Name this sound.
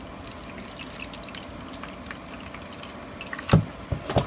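bilge pump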